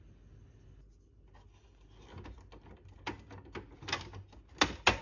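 A Canon PG-645 black ink cartridge being handled and pushed into the plastic print-head carriage of a Canon PIXMA MG2960. Rubbing and light clicks begin about two seconds in, ending in three sharp plastic clicks near the end as the cartridge is seated.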